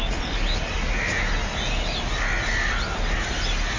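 Birds calling by the track: two harsh calls about a second and two and a half seconds in, with fainter high chirps and a steady low rumble.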